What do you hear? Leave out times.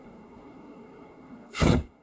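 Four short, loud bursts of rushing breath-like air noise.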